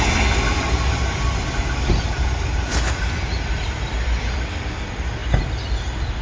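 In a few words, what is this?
train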